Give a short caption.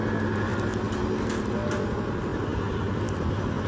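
Steady street traffic noise: a vehicle engine running nearby, its low hum slowly getting quieter, with a few faint clicks.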